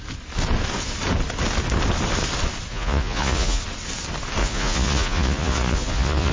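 Naturehike Cloud Tunnel 2 tent's fabric flapping and cracking in gusting storm wind, with rain pelting the flysheet. The gusts rumble louder toward the end.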